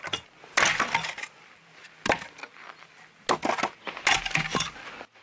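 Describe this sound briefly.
Short-handled axe chopping firewood.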